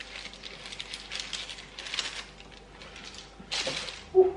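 Baking paper rustling, with light scrapes and clicks on a metal oven tray, as a baked loaf is shifted and lifted off it.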